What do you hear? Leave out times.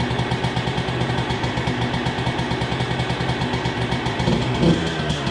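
2003 Suzuki RM125 two-stroke single-cylinder dirt bike engine being kick-started on a little choke: a few knocks from the kickstart.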